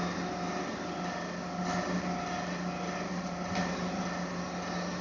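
A steady low mechanical hum, with a couple of faint light taps as thick gravy is stirred in a steel kadhai with a silicone spatula.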